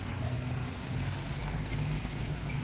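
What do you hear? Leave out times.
Fountain jets splashing steadily into a stone pool, over a constant hum of road traffic.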